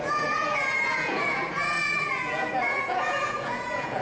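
Young boys talking and exclaiming in high-pitched voices.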